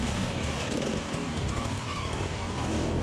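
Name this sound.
dirt bike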